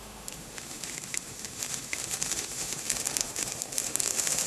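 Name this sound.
ice branches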